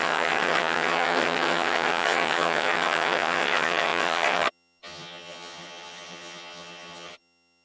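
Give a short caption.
Egg curry bubbling in a clay pot over a wood fire as it is stirred, heard in short takes broken by brief cuts to silence.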